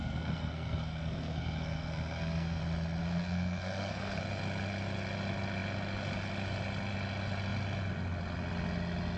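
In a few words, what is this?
boat engine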